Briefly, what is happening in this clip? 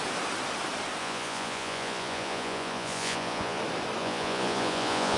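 Low ocean surf breaking and washing up a flat sandy beach: a steady rush of waves that swells and eases several times.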